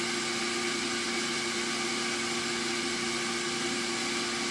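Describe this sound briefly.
Automatic irrigation disc filter station running under water pressure: a steady machine hum with several held tones over a rush of flowing water. The sound stays the same while one of its two disc filters backflushes, its discs spinning loose.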